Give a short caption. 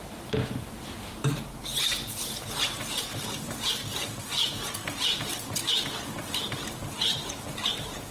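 Kitchen knife blade stroked back and forth by hand on a wet fine-grit (5000) waterstone.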